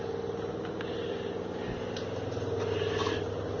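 A kitchen fan running with a steady hum, with a faint click about a second in.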